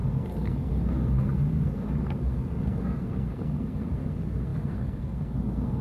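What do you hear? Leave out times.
A man chewing a mouthful of burger, faint small wet clicks over a low steady hum.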